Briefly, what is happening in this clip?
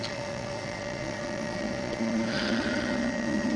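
Steady electrical mains hum.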